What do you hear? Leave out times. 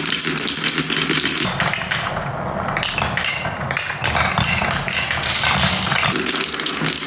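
Glass marbles on a wooden Quadrilla marble run.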